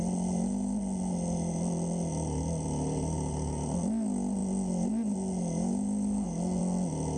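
Motorcycle engines running at low speed in a slow group ride. The nearest engine holds a steady note with a few brief throttle blips, about three and a half, four and a half and six and a half seconds in.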